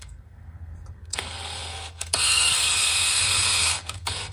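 Cordless drill spinning to twist a wire loop clamped in a bench vise: it runs slowly from about one and a half seconds in, speeds up to a steady whirr a second later, and stops about four seconds in, followed by a few light clicks.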